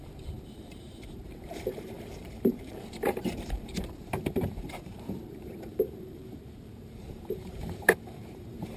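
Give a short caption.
Scattered knocks and thumps on a bass boat's deck as a hooked bass is brought aboard and handled.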